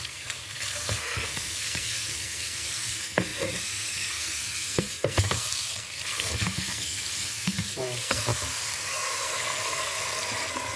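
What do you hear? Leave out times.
Kitchen tap running into a stainless steel sink as a plastic dog water bowl is rinsed under it, the water splashing, with scattered knocks of the bowl against the sink.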